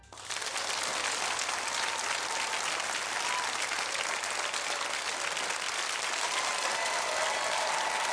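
An audience applauding, starting just after a brief gap, with a few cheers rising over the clapping.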